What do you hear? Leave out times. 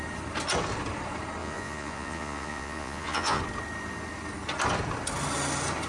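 Tractor engine running steadily under load, heard from inside the cab.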